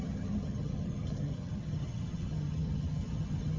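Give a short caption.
Airliner cabin noise: the aircraft's engines running as a steady low rumble with a held drone that shifts pitch slightly a few times.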